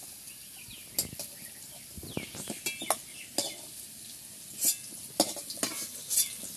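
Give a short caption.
Metal spatula scraping and knocking against a metal wok (kadai) and a steel bowl as fried potato pieces are lifted out, over a steady sizzle of hot oil.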